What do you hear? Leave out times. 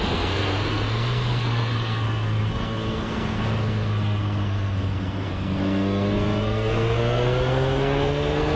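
Motorcycle engine heard from the rider's seat on the move, with a steady rush of wind and road noise.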